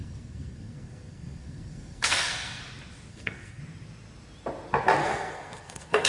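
Short clatters and knocks of metal tools, a steel funnel and packing rod, handled against the top of a melt flow index tester's barrel while it is loaded with plastic pellets. About four sharp sounds, the first and loudest about one and a half seconds in and the rest near the end, over a low steady hum.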